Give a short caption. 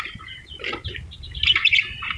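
Small birds chirping in quick, dense runs.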